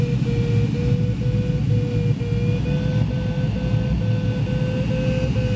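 Glider's audio variometer beeping steadily, about two beeps a second, rising slightly in pitch about five seconds in, over the steady rush of air past the cockpit canopy. The beeping tone signals the glider is in lift.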